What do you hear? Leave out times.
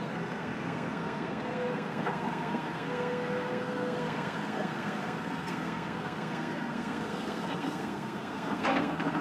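Tata Hitachi hydraulic excavator running steadily as it digs and lifts soil, amid street traffic noise.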